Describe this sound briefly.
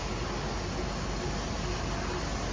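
Water well drilling rig's power unit and hydraulics running steadily, with a faint steady whine over the noise.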